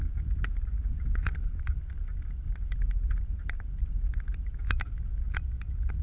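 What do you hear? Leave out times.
Inside a vehicle's cabin at low speed: a steady low rumble of engine and tyres, with frequent small clicks and knocks from the vehicle rolling over a rough dirt lot.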